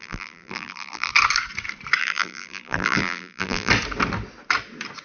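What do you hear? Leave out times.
Telescopic fishing rods handled on a table: an irregular run of light clicks, taps and rattles as the rod sections and guides knock together.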